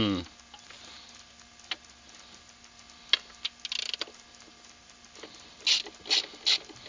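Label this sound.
ratchet wrench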